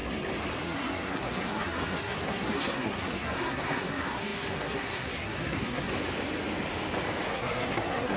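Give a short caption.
Canadian Pacific freight train's cars rolling past: a steady rumble of steel wheels on rail, with sharp wheel clicks now and then.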